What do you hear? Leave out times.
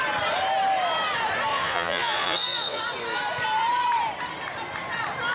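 Busy gym hall noise: many overlapping voices of players and spectators talking and calling out, echoing in a large hall, with a few short high squeaks and held tones over them.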